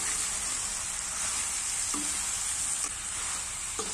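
Meat sizzling steadily in hot oil and spices in a steel kadai, the hiss of fresh meat hitting the fat. A spatula scrapes and turns it three times: at the start, about two seconds in, and near the end.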